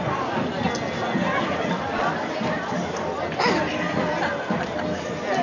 Tolpuddle Festival 2010 / PVA / World listening day